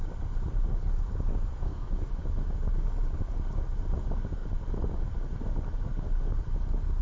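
Tecnam Astore light aircraft's engine and wind, a steady low rumble heard in the cockpit while taxiing, with irregular soft knocks throughout; the sound cuts off suddenly near the end.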